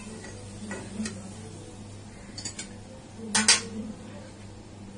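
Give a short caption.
Metal utensils clinking on steel kitchenware: a few light taps.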